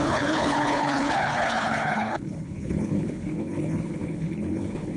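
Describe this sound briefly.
Turbocharged BMW E36 with an M50B20 straight-six driven hard on a drift track, the engine at high revs with pitch rising and falling, along with tyre squeal. It is heard first from inside the car.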